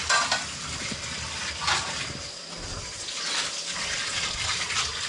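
Dry bulgur grains being poured, a steady rushing hiss with a few louder swishes.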